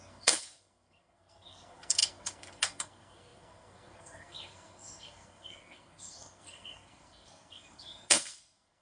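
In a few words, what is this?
air rifle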